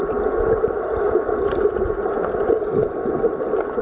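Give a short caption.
Steady, muffled rush of moving river water heard underwater, with a few low thumps.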